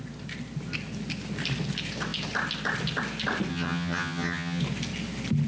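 A run of light, sharp taps, about three a second, over a steady low room hum.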